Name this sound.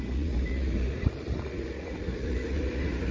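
truck engine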